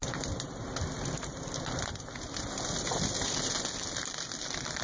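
Dry prairie grass and leaf litter burning close by: a steady rushing crackle of flames with frequent sharp pops and snaps.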